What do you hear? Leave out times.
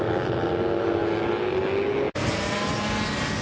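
A pack of two-stroke racing scooters, Lambrettas and Vespas, running round the circuit, many engines whining together with pitches rising and falling as they come through the corner.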